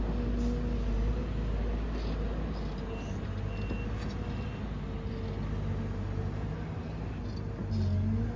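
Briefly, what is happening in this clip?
Heavy diesel engines of an excavator loading a dump truck, running steadily.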